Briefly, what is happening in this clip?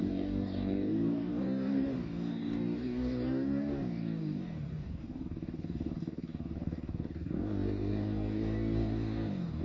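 Suzuki RM-Z 250 four-stroke single-cylinder motocross bike being ridden, heard from on board. Its engine note rises and falls again and again as the throttle is opened and closed.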